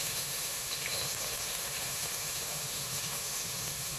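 Chopped onions, just added to hot oil with whole spices, sizzling steadily in the pan with faint scattered crackles.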